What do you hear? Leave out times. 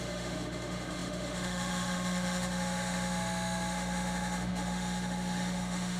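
Microwave oven running with vacuum tubes cooking inside.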